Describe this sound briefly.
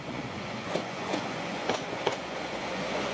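Transport for Wales Class 197 diesel multiple unit passing close at low speed: a low engine drone under steady running noise, with wheels clicking over rail joints.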